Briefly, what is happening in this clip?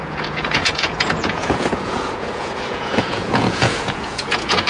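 Irregular small plastic clicks and knocks as a plastic stereo fascia trim panel is handled and seated in a car dashboard, with its screws being set in place.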